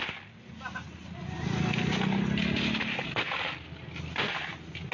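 Loose coins clinking and clattering as hands scoop and sift them in a metal basin, with sharp chinks scattered throughout. A low rumble swells in the middle and is the loudest thing heard.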